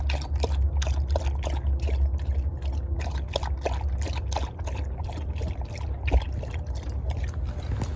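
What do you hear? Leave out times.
A dog lapping water from a glass bowl: a quick, regular run of wet laps.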